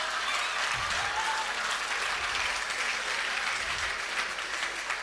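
Live audience applauding, many hands clapping at once, dying down slowly near the end.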